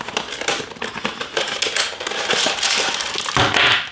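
Cardboard and plastic packaging rustling and crinkling in the hands as a product box is unfolded and its contents pulled out, with many small irregular crackles and a louder rustle near the end.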